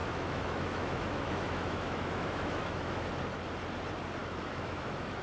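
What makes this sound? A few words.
waterfall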